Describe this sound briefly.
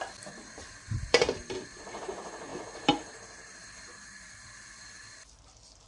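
Kitchen pan sounds: a wooden spatula knocking and scraping against a non-stick frying pan of thick curry gravy.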